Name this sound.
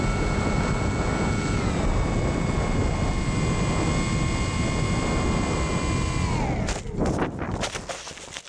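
RC airplane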